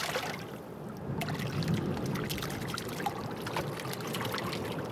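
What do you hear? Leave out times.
Rockhopper penguins splashing as they jump into and bathe in a shallow tidal pool, in repeated bursts of splashing with water trickling and lapping between them.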